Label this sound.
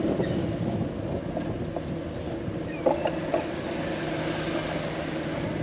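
car engine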